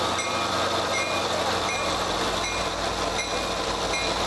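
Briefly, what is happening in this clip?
Metro-North diesel locomotive and its train passing close, a steady loud rumble and rattle of engine and wheels, with a bell dinging repeatedly in the background.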